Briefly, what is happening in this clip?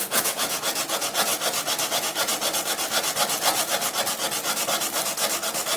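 Sandpaper rubbed by hand on wood.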